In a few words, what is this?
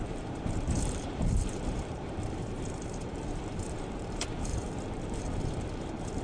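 van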